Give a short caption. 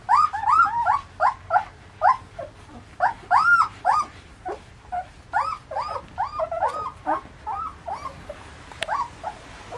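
Fifteen-day-old German Shepherd puppies whining and squealing while nursing, a rapid string of short, high cries that rise and fall in pitch.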